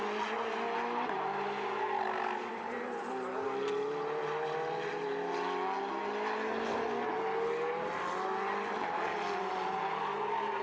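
Ferrari 488/458 Challenge race cars' V8 engines accelerating hard past the track, more than one at once, the pitch climbing through each gear and dropping at every quick upshift, several times over.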